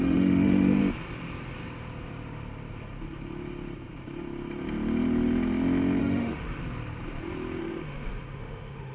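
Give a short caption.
Yamaha dirt bike engine, heard from the rider's helmet camera, running under way over a rough dirt trail and revving up in several throttle bursts.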